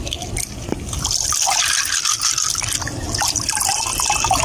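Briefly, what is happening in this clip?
Small freshwater snails rubbed together between the hands in a metal basin of water: water swishing and splashing, with many quick, irregular clicks of the shells rattling against each other. They are being scrubbed clean of the mud they feed in.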